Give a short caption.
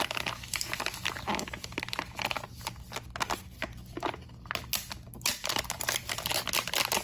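Shiny plastic wrapper of an L.O.L. Surprise ball being crinkled and torn open by hand, in quick irregular crackles and rips.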